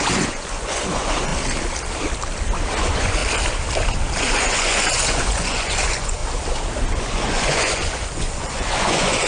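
Sea water rushing and splashing along the hull of a sailboat under sail, engine off, with wind buffeting the microphone in a low rumble. The splashing swells up twice, around the middle and again near the end.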